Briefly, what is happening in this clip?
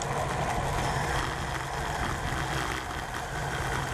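Wind rushing over the microphone of a camera riding on a racing bicycle at speed, with a steady low road and tyre rumble.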